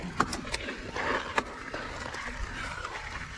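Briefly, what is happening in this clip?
Mountain bike rolling along a dirt trail: a steady rumble of tyres on dirt and rock, with scattered clicks and rattles from the bike.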